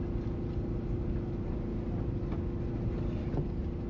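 A small engine running steadily with an even, unchanging hum. A brief click comes about three and a half seconds in.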